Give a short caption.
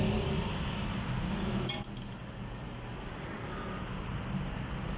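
Ticket vending machine dispensing change.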